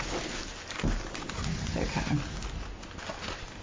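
Plastic film covering a diamond painting canvas crinkling and crackling as the large canvas is handled and turned sideways. It is busiest in the first couple of seconds, then dies down.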